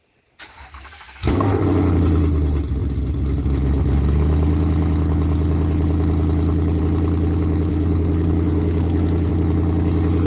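2019 Ford Mustang GT's 5.0-litre DOHC V8, on open longtube headers with no catalytic converters, starting: the starter cranks for under a second, the engine catches with a loud flare, then settles into a steady, very loud idle.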